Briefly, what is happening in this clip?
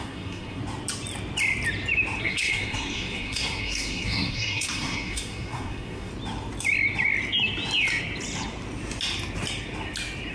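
Crisp crunching and chewing of sour Indian mango slices, many small clicks.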